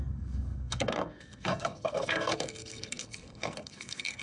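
Metal spark plug wire connectors clicking and clinking against each other and the engine as the wires are pulled out and handled. There are several sharp knocks, and a short metallic ring about two and a half seconds in.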